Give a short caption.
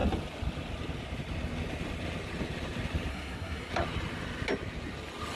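2010 GMC Sierra pickup's engine idling steadily and smoothly, without ticks or knocks.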